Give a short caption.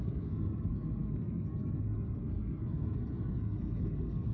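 Steady, loud cabin rumble of a Boeing 737-800 heard inside the cabin: the CFM56-7B turbofan engines and rushing airflow, with a faint steady whine above the low drone.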